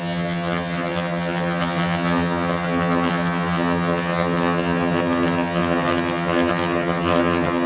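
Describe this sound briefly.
Scania R580 truck's V8 diesel engine pulling a lowboy trailer loaded with a 60-ton Komatsu D375A bulldozer at low speed.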